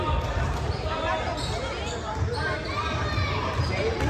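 Basketball being dribbled on a hardwood gym floor during a game, with spectators' voices in the large hall.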